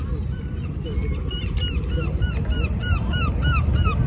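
A bird calling in a long rapid series of short rising-and-falling notes, about three a second, starting about half a second in and growing a little louder, over a steady low rumble of wind and sea.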